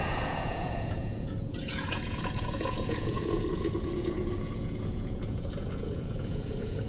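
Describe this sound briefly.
Hot coffee poured from a stainless steel camp pot into a stainless vacuum-insulated bottle, splashing into the bottle as it fills.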